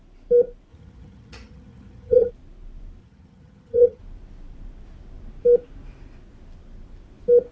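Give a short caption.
Bedside heart monitor beeping with each heartbeat.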